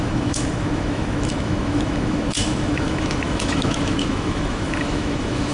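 Sharp metallic clicks of rope-access hardware, a rope descender and carabiners, being handled: a few scattered clicks, the loudest about two and a half seconds in, over a steady low hum.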